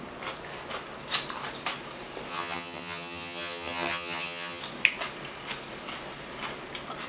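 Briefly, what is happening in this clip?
Close-up eating: a person biting and chewing raw coleslaw and sweet pepper strips, with irregular crunches and mouth clicks.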